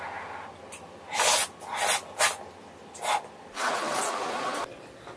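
A person slurping instant ramen noodles: several short, sharp slurps, then a longer one about three and a half seconds in.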